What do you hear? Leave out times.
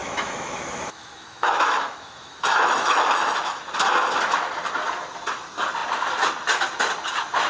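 A steady hiss.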